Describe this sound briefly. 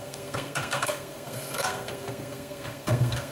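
Hard plastic clicks and knocks as a hard drive is pulled out of a Buffalo LinkStation Duo NAS bay, its plastic stopper pressed down while the pull ring is tugged.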